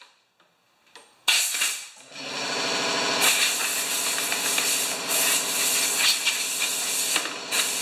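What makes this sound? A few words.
compressed air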